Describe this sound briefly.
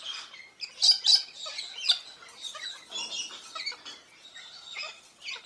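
A flock of galahs (pink-and-grey cockatoos) screeching, many harsh calls overlapping with only brief lulls.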